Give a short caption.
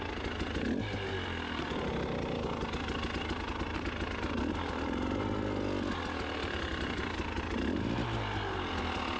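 KTM 300 XC-W TPI fuel-injected two-stroke dirt bike engine revving up and down in short bursts of throttle while crawling up steep, rocky single track.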